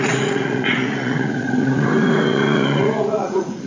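A motor engine running steadily, its pitch shifting slightly about halfway through.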